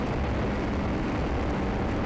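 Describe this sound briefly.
VW Golf MK2's turbocharged 2.0-litre 16-valve engine running hard at a fairly steady pitch, with heavy road and wind noise, heard from inside the cabin at track speed.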